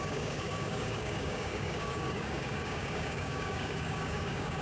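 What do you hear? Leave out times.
Diesel engines of heavy road-construction machinery, a road-milling machine and a dump truck, running steadily, with a backup alarm beeping at a single pitch in repeated bursts.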